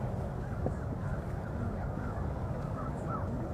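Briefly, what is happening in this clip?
Birds calling, a flock's short overlapping honking calls repeating throughout, over a steady low background noise.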